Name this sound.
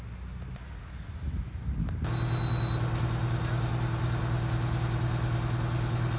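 jet airliner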